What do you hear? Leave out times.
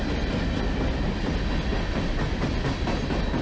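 Manifest freight train passing close by at a steady speed: a continuous rumble of the rolling cars, with the steel wheels clacking rapidly over the rail joints.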